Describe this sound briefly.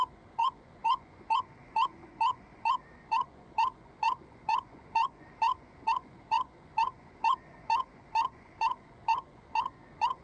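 White-breasted waterhen calling.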